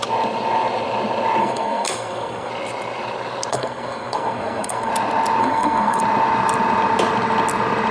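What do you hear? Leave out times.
Arboga Maskiner radial drill turning a 1-3/8 inch twist bit at about 100 RPM, cutting into steel over a half-inch pilot hole: a steady grinding hum with scattered ticks.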